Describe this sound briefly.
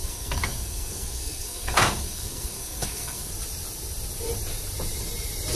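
Steam hissing steadily from the Harz narrow-gauge steam locomotive 99 222, escaping around the cylinders and wheels.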